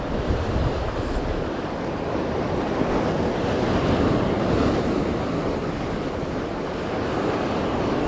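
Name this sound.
ocean waves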